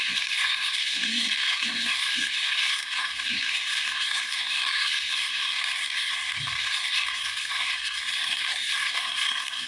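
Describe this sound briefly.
Stick (shielded metal arc) welding electrode burning a steady crackling arc against steel plate.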